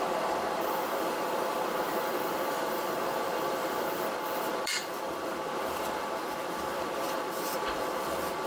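A metal ladle rubbing and scraping through granulated sugar heaped over strawberries in a stainless steel pot, a steady grainy rasp with one sharp clink of the ladle against the pot about four and a half seconds in. The rasp stops shortly before the end.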